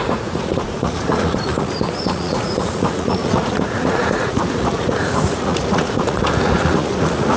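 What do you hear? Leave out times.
Beekeeper's bellows smoker being worked over an open hive, giving several short puffs of smoke to calm the bees. Irregular small clicks and knocks of handling run throughout.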